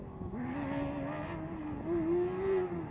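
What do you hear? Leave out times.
Formula SAE race car's engine revving up and down as the car weaves through a cone course.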